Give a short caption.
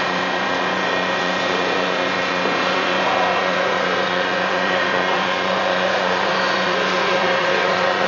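Mat thermoforming machine running with a steady hum of several tones from its motors and drives.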